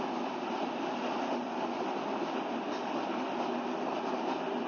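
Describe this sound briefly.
Freight train of open box wagons rolling past at speed, wheels clattering over the rail joints with a continuous rumble.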